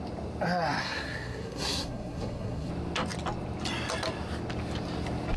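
A few light knocks and clunks as a removed aluminum boat railing is handled and carried along the deck, over a steady low hum, with a short vocal exclamation about half a second in. A loud low rumble comes in near the end.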